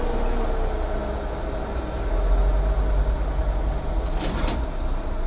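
Steady low road and engine rumble of heavy traffic, heard from inside a car close behind a heavy truck. Two brief high squeaks come about four and a half seconds in.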